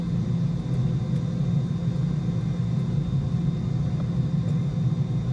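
Steady low cabin rumble of a Boeing 717 taxiing after landing, its rear-mounted Rolls-Royce BR715 turbofans running near idle, with a thin high whine held steady above it.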